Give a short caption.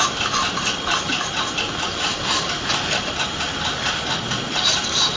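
Fine paintbrush scratching and dabbing on a small plastic model part, weathering it with rust colour.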